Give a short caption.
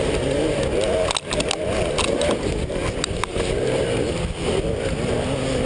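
Zero MX electric dirt bike's motor and drivetrain running hard over rough trail, its pitch rising and falling with the throttle, over heavy wind and trail rumble. A few sharp knocks from the bike hitting bumps.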